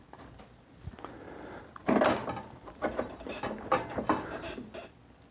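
Metal clinks and knocks as a Kawasaki KLR650's front axle is worked out of the hub and the front wheel comes free of the forks: one sharp knock about one and a half seconds in, then a run of lighter knocks and clicks.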